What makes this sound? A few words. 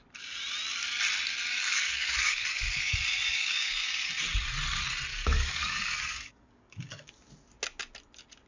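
toy car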